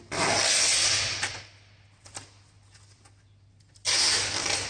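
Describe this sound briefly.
Gloved hands rubbing and scraping against the pallet truck's plastic cover as it is pressed into place.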